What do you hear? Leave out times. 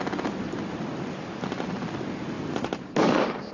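Steady heavy rain.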